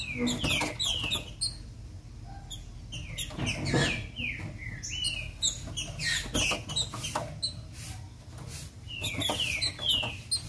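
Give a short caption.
Female green-winged saltator (trinca-ferro) calling in short repeated bursts of quick downward-slurred whistles. Between them come sharp clicks and knocks as the bird hops about the perches and cage, over a steady low hum.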